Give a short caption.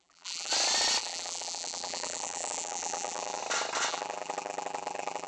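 Echo 20cc two-stroke trimmer engine, converted for a model airplane and turning a 16x6 propeller, running loud with the side of its muffler opened up. A few light clicks and knocks come first.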